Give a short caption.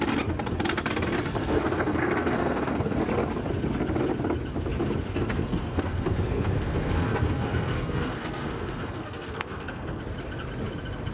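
TEM2 diesel shunting locomotive moving along the track, heard from the cab: its diesel engine runs with a steady low drone, over the rumble of the wheels on the rails with occasional clicks and knocks.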